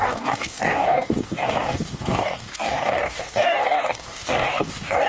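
Doberman puppies growling in play while tugging on a toy: a quick run of short growls, about two a second.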